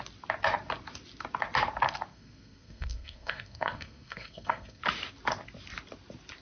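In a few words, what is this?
dog chewing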